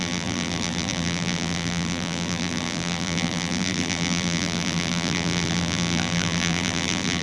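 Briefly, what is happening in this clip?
Band-knife foam splitting machine with a vacuum conveyor belt running while it slices a foam sheet: steady, even machine noise that does not change.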